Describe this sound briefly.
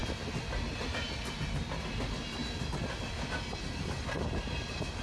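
Freight train of open-top coal cars rolling past: a steady rumble of steel wheels on rail, with wheels clicking over rail joints now and then.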